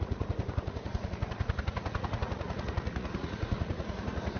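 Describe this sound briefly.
Turbine helicopter running, its rotor beating rapidly and steadily under a thin high whine.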